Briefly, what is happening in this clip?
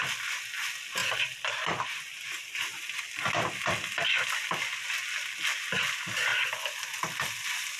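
Kimchi fried rice sizzling in a frying pan while a spoon stirs and scrapes through it, with irregular knocks of the spoon against the pan over a steady frying hiss.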